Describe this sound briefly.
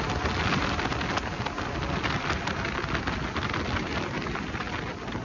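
Wind rush buffeting the microphone over the drone of a Can-Am Maverick X3 Turbo RR's turbocharged three-cylinder engine in its open cockpit at highway speed.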